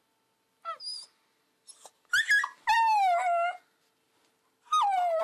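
A happy puppy howling: two short yelps falling in pitch, then two long howls that each slide down from a high start and level off, the second lifting in pitch again near the end.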